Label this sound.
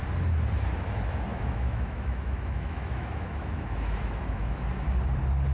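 engine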